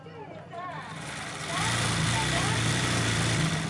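Sewing machine running fast for about two seconds in the middle, stitching freehand embroidery through hooped fabric, then stopping just before the end.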